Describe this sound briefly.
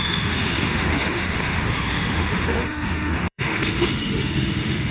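Steady road traffic noise from passing vehicles.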